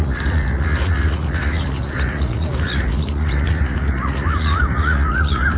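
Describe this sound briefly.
Birds calling.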